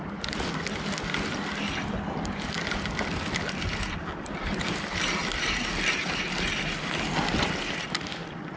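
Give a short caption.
Spinning reel being wound in, in several spells with short pauses between.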